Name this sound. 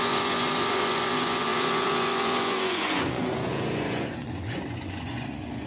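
car engine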